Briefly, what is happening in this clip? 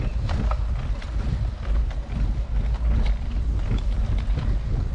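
Wind buffeting the microphone of a camera riding along on a mountain bike, a steady heavy rumble, with scattered clicks and rattles of the bike over rough ground.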